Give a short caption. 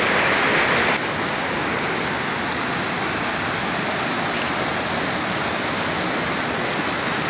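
Shallow rocky river rushing over cobbles and boulders in small rapids, a steady wash of water noise.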